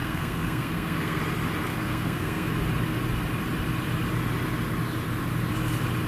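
Steady background hiss with a faint low hum, level and unchanging: room tone with no distinct handling sounds.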